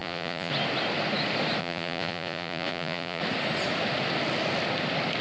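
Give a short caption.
Steady rushing of river water, even and unbroken.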